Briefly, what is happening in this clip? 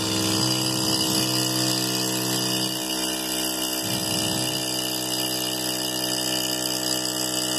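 Rebuilt VIAIR 450C air compressor running steadily, pumping up a balloon on its outlet as a pressure test of its new piston and cylinder. It is the loudest thing heard.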